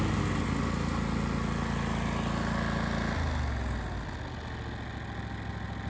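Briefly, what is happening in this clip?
Ferris front-mount mower's 16 hp V-twin engine running steadily while the mower is driven.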